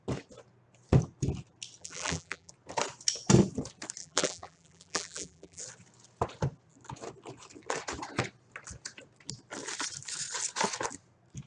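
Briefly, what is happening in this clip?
Cardboard hobby box of 2016-17 SP Authentic hockey cards and its foil packs being handled: a string of sharp taps, scrapes and rustles as the box is opened and packs are pulled out.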